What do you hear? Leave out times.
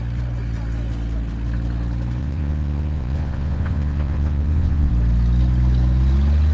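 Toyota Land Cruiser HZJ77's 4.2-litre straight-six diesel running steadily at low revs as it crawls over the trail.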